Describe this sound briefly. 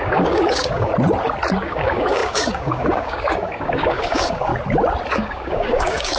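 Kayak paddle strokes in calm river water: the blades dipping and splashing, with water dripping and gurgling, made up of many small sharp splashes.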